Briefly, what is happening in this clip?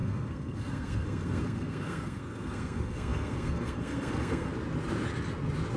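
Double-stack container train of well cars rolling past, a steady loud rumble and rattle of wheels on rail.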